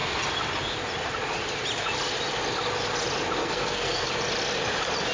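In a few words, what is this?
train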